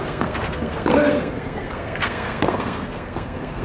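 Tennis ball struck by rackets on a clay court: a serve, then a rally, heard as sharp single hits roughly a second apart.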